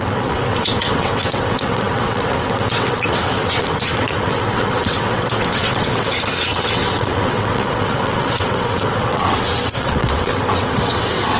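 A cardboard shipping box being opened and handled: scattered small clicks and taps, with short rustles of cardboard and packing about halfway through and again near the end.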